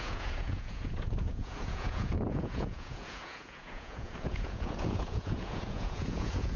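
Wind buffeting the microphone during a ski run, with the rushing hiss of skis on snow. It eases briefly about three and a half seconds in.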